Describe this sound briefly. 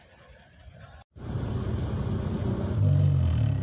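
A heavy vehicle's diesel engine running with a steady low drone, mixed with outdoor wind and road noise.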